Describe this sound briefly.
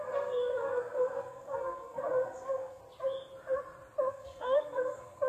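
Hunting hounds baying in a long series of drawn-out howls, the voice of hounds working a deer's scent trail.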